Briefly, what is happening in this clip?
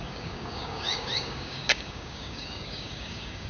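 Outdoor ambience on a walk.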